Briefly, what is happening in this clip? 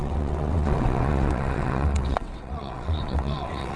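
Steady road and engine noise heard inside a vehicle cruising at highway speed, mostly a low rumble.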